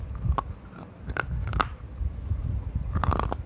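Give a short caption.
Close-miked biting and crunching of a hard, brittle chunk.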